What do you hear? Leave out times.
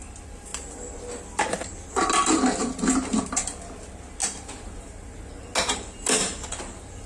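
Handling a small aluminium pressure cooker.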